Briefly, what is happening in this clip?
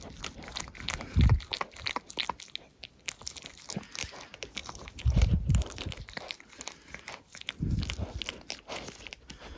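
Mother dog licking and mouthing a newborn puppy: a steady run of small wet clicks and smacks from her tongue and mouth, with a few soft low thumps.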